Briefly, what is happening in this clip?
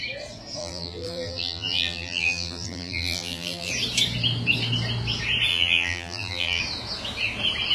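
Caged red-whiskered bulbuls (jambul) singing: many quick, overlapping chirps and warbled phrases, dense and continuous, over a faint low hum and background murmur.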